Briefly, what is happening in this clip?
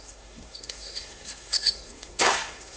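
Steel transmission gears and shafts of a Honda CB450 engine clinking and clanking against the aluminium crankcase as they are lifted out by hand.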